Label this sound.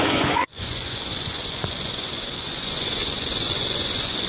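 insects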